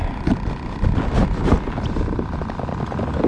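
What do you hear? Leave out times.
A largemouth bass being released over the side of a kayak: scattered handling knocks.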